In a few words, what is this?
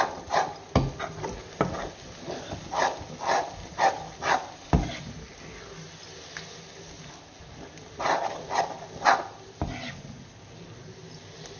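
stirring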